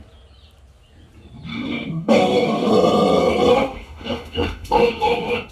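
A pig in its pen gives a loud, rough call lasting about a second and a half, beginning a little past one and a half seconds in, then several shorter calls.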